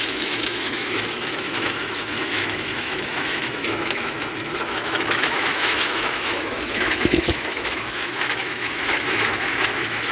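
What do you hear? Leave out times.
Heavy rain falling steadily on a car's roof and windscreen, heard from inside the moving car with the car running underneath.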